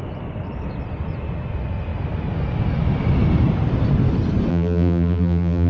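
Boeing 747 jet coming in to land, its engine rumble swelling over a couple of seconds and then holding loud, with a faint whine sliding down in pitch.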